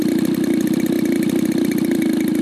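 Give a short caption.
RCGF 26cc single-cylinder two-stroke gasoline engine of an RC Pitts Special biplane running steadily at idle, close by and loud.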